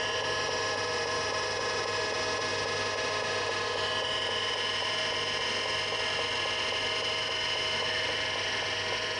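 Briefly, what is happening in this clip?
Seagate ST-251 MFM hard drive running during a DOS format: a steady spindle hum and whine with a regular ticking of the head stepping from track to track as the format works through the disk.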